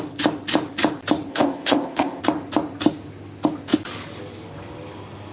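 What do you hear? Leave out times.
Kitchen knife shredding cabbage on a plastic cutting board.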